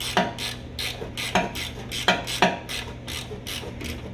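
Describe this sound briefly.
Ratchet wrench clicking in short runs of strokes as it backs out the last bolt holding a power steering gear box to the frame.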